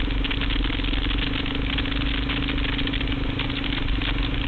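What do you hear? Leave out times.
Single-cylinder dual-sport motorcycle engine running steadily at an even, moderate speed, heard faintly from a camera mounted on the bike.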